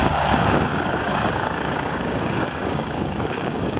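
MBB Bo-105 helicopter's main rotor and twin turboshaft engines running loudly as it hovers low and sets down onto the ground. The noise grows gradually quieter toward the end.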